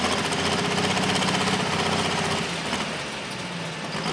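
Turbocharged diesel engine of an International pro stock pulling tractor running at low speed. The steady low engine note rises slightly about half a second in and drops back about two and a half seconds in.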